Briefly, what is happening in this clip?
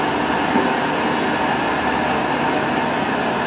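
Handheld propane torch burning with a steady, even hiss as its flame heats a TIG tungsten electrode to red-hot.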